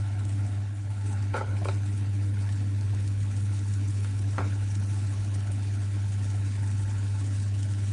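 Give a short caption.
Burger patties sizzling on an electric griddle over a loud steady low hum.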